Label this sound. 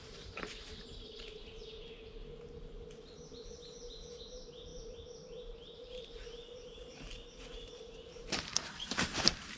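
leaf rustling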